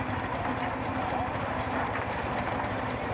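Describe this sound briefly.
Steam traction engine running with a fast, steady chuff and mechanical clatter.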